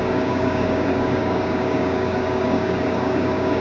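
Steady hum and hiss with a few held tones, even throughout, like a small motor or fan running.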